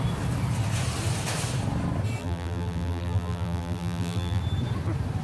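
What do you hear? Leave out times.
Busy market street: steady motorcycle and car traffic rumble under crowd chatter, with short high horn toots now and then.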